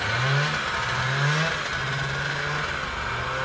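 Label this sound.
snowmobile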